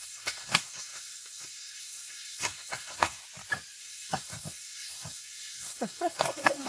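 Scattered sharp cracks and snaps as Chinese cork oak bark is pried and peeled from the trunk by hand, over a steady high hiss.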